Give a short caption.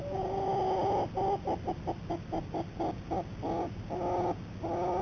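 Hen clucking: one drawn-out call.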